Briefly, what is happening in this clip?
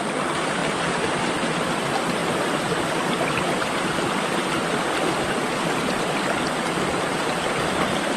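Shallow rocky river flowing steadily over and around stones, a soft, even water rush.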